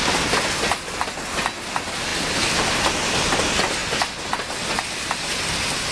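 Covered hopper cars of a freight grain train rolling past close by: a steady rumble of steel wheels on the rails, with irregular sharp clicks and clanks from the wheels and cars.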